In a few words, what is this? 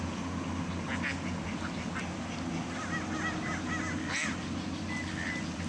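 duck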